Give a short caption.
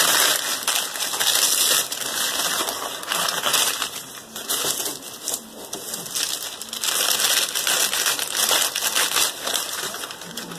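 Wax paper and tissue paper crinkling and crackling in an irregular run as they are peeled off a glued piece of fabric.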